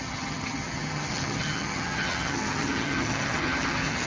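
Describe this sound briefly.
XCMG ZL50G wheel loader's diesel engine running hard, its speed rising and falling as the loader dumps soil and digs into a pile.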